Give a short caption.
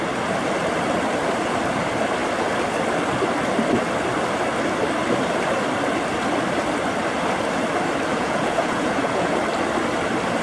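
Shallow mountain creek flowing over rocks.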